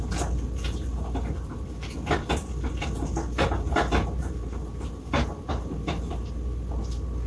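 A wooden spoon stirring a thick chocolate mixture in a pot, with irregular soft scrapes and knocks against the pot's sides, over a faint low steady hum.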